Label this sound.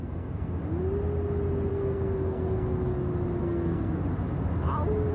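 airplane cabin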